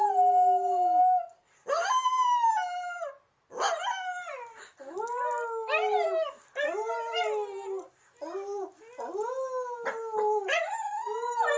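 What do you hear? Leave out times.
Small terrier-type dog howling along with people howling.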